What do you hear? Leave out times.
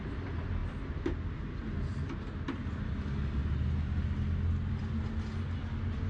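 Street traffic outside.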